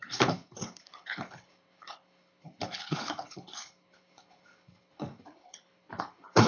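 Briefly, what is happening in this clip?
Panini Select basketball card box and foil card packs being handled and opened by hand.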